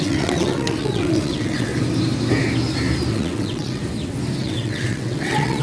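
A flock of domestic pigeons cooing as they feed, a steady low warble, with one sharp click about half a second in.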